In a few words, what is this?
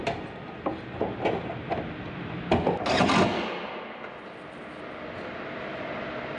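steel studs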